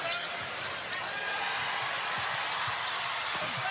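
Basketball dribbled on a hardwood court, with a few short sneaker squeaks over the steady noise of an arena crowd.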